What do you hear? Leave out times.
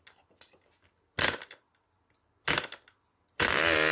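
A Davies Charlton 1cc model diesel engine being hand-flicked by its propeller, giving a few short sharp pops.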